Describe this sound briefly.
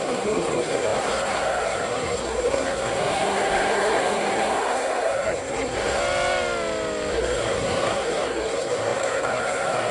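QAV250 FPV quadcopter's brushless motors and propellers, on a 4S battery, whining throughout, heard close from on board.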